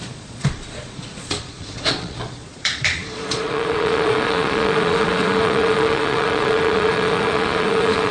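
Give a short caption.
Small USB desk fan running: a steady motor hum under an even airy hiss.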